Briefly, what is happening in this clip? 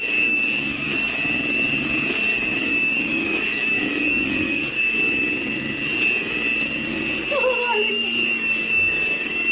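Electric hand mixer running with a steady high whine as its beaters churn through waffle batter in a bowl.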